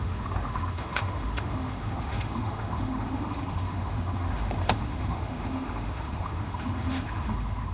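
Water running steadily, with a few sharp clicks about a second in, near the middle (the loudest) and near the end.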